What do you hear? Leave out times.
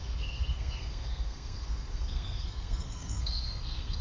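Birds calling in woodland: scattered short chirps and calls, over a low rumble that swells at times.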